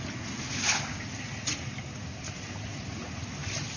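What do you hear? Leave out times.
Hands and feet splashing and sloshing in shallow muddy water.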